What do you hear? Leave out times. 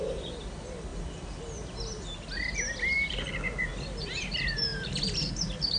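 Outdoor birdsong: small birds chirping and twittering, with a pigeon cooing over and over underneath.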